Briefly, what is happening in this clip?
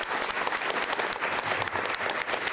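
Audience applauding.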